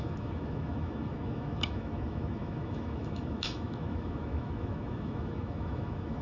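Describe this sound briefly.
Tactile push button on a breadboard being pressed.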